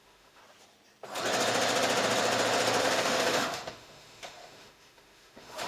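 Brother XR3140 computerized sewing machine stitching piping onto fabric in two runs. It starts about a second in, runs steadily for about two and a half seconds and stops. After a short pause it starts again near the end.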